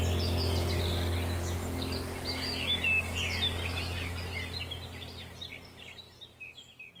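Background soundtrack of birds chirping over a low steady hum, the whole track fading out gradually to silence near the end.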